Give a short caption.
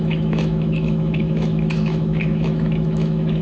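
A person eating chicken wings: chewing and biting.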